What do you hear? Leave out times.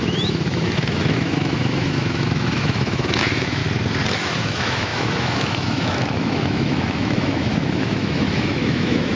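Many motocross bike engines running together, a pack of dirt bikes running steadily as riders pass close by.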